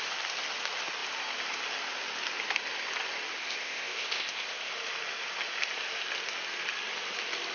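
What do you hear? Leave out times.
Steady rain falling on tree leaves, an even hiss with scattered louder drops striking close by.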